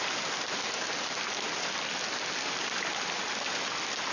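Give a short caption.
Steady rain falling on forest leaves: an even hiss, with individual drops ticking sharply here and there.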